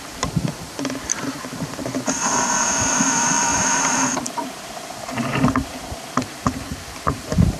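Camcorder's zoom-lens motor running as the lens zooms in: a steady, high whine for about two seconds, starting near two and a half seconds in. Faint scattered clicks are heard around it.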